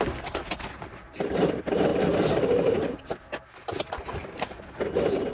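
Bernina 770 sewing machine stitching a seam in faux leather in short, quiet runs: one run of about a second and a half, then a shorter one near the end, with small handling clicks in between.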